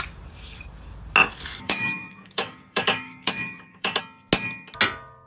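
A sledgehammer striking a steel drift about ten times to knock a ball joint out of a Toyota RAV4's cast-iron steering knuckle. Each blow is a sharp metallic clink with a short ring, coming a few a second, after a brief rustle of handling at the start.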